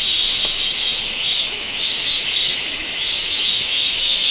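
Loud, steady high-pitched drone of a forest insect chorus, swelling and easing slightly every second or so.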